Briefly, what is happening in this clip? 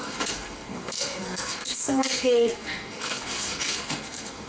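Adhesive tape and paper being handled on a cardboard oatmeal canister: crinkling and pressing.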